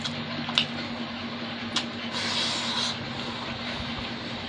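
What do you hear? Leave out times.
A person eating rice by hand.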